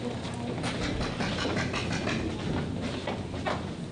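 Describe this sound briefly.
Footsteps on a hard hallway floor, irregular clicks of shoes walking, over a steady low hum.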